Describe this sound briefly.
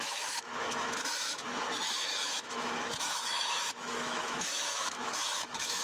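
Vertical bandsaw running, its blade cutting through thin sheet stock fed by hand: a steady rasping hiss that dips briefly and often as the feed pauses.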